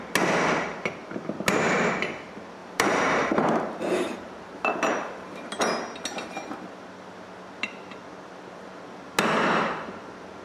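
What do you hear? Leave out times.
Ball-peen hammer striking a metal mold and the aluminum casting inside it to knock the casting out.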